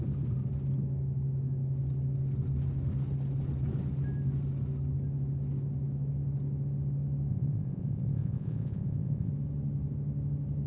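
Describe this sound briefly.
Scania K420 coach engine droning steadily under way, heard from inside the passenger cabin along with tyre and road noise.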